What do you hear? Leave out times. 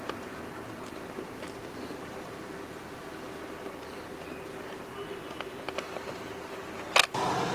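Car engine and road rumble heard from inside a moving car, with faint voices now and then.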